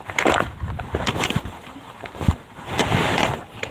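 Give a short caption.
Footsteps crunching on a loose gravel and rock trail, irregular steps with scattered small stone clicks.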